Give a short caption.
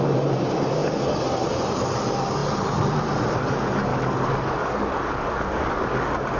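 Ace Trains O gauge tinplate model trains running on metal track.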